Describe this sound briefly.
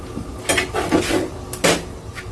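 A forge blower hums steadily over a charcoal fire.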